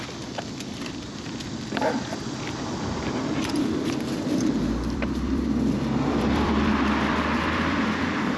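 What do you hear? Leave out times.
A motor vehicle driving past.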